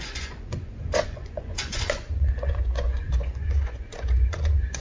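Scattered light clicks and taps of a small screwdriver and fingers on a laptop's plastic bottom case while its back screws are being taken out, over a low hum that comes and goes.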